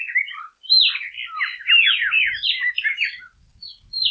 Soundscapes > Nature
This soundscape was captured within the Cerrado biome in central Brazil. The recording highlights the region's rich biodiversity, evidenced by the presence of many birds concentrated in a single tree. The audio underwent post-production in Audacity to eliminate wind interference and the corona noise emanating from a high-voltage power line. - Recording date: May 15, 2025 - 09:00. Autumn. - Recorder: Zoom, model H1N - Luziânia, State of Goiás, Brazil - 16° 16' 54'' S; 47° 36' 15'' W. Citation: ARAUJO, R. L., The Cerrado biome: an exceptional concentration of birds in a single tree.